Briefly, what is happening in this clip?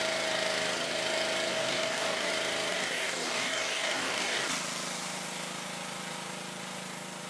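Pressure washer running steadily, a constant machine drone with hiss.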